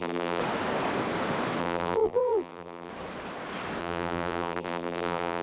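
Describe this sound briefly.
River water rushing and splashing steadily around a small inflatable boat running shallow, rocky rapids.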